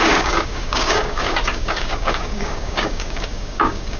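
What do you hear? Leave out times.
Trading cards being handled and flicked through: light, irregular rustling and soft clicks.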